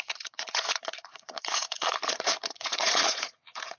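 Foil wrapper of a trading-card pack being torn open and crumpled by hand. A dense run of crackling crinkles thins to scattered crinkles near the end.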